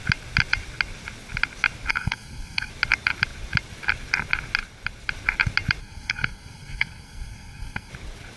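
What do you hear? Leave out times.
A horse walking on a trail covered in dry fallen leaves: rapid, irregular clicks and crunches from its hooves and tack.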